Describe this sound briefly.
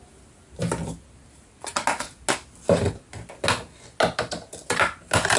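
Plastic squirrel-shaped play-dough extruder toy being handled: a string of about a dozen light plastic clicks and taps as the round die on its front is worked off and set down on the board.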